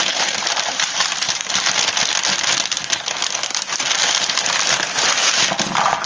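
Plastic packaging crinkling and rustling steadily as it is handled and pulled out of a cardboard box, thinning to a few short rustles near the end.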